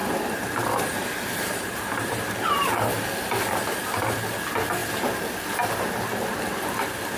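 Wooden spoon scraping and knocking against a ridged grill pan as chicken pieces are stirred and turned: a string of short scrapes and taps about a second apart, one with a brief squeak about two and a half seconds in.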